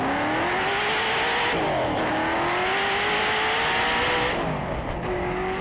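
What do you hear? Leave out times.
Hennessey Venom GT's twin-turbo V8 accelerating hard at full throttle, its pitch climbing steadily.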